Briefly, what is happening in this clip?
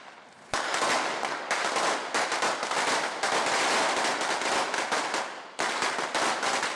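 Firecracker strings going off in a dense, rapid crackle of bangs.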